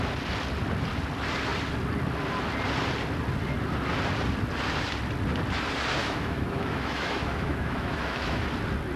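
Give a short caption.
Outboard or inboard motorboat engine running with a steady drone while the boat moves through chop.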